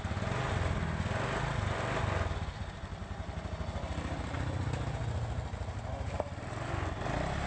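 Honda Revo 110's single-cylinder four-stroke engine running at idle, its speed rising and falling slightly while the carburettor air screw is adjusted to cure the exhaust popping on throttle release.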